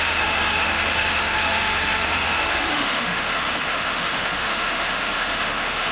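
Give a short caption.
Truck engine running steadily while the trailer's conveyor belt carries sand out over the rear roller.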